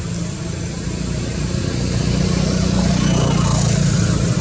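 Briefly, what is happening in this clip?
A motor vehicle passing by.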